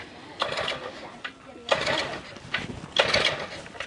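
Small engine-powered floor compactor running with a rapid mechanical rattle, tamping a house's earth floor. Louder surges come about every second and a quarter.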